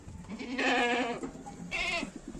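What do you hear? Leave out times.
Goats bleating.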